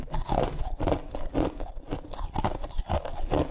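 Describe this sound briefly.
Biting and chewing a lump of freezer frost: packed ice crystals crunching in the mouth, many quick crunches in a row without a break.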